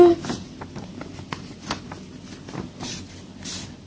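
A hummed note ends just after the start. Then a pen scratches and taps faintly on paper, with two short, louder scratching strokes about three seconds in.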